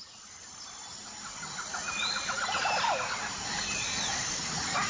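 Outdoor birdsong fading in: scattered bird chirps and a quick rattling trill over a steady high hiss.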